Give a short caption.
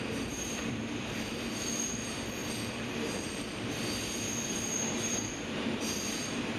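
NYC subway R160A car heard from inside, running at speed through a tunnel with a steady rumble and clatter of wheels on rail.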